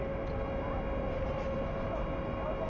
Auckland, New Zealand - Bungy Rocket Shoot
A couple of film school classmates on a ride that's beside the Sky City Tower in Auckland.